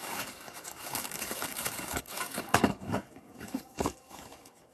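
Cardboard shipping box and product cartons handled by hand: irregular rustling and scraping, with a few sharp knocks as the flaps are moved and a box is lifted out.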